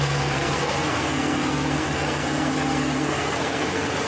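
Ram 1500 pickup engine idling steadily just after being started, easing off slightly near the end.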